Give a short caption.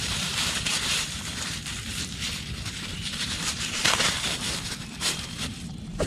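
Thin plastic dog poop bag crinkling as its neck is twisted and tied into a knot.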